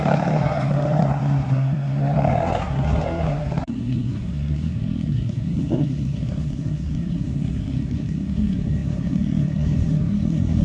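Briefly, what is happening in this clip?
Off-road race dirt bike engines running hard on a desert course.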